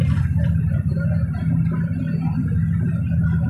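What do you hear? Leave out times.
Steady low rumble and hum inside a moving vehicle's cabin.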